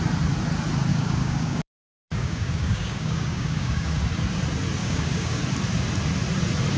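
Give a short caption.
Steady low rumble with a hum underneath, like distant engines.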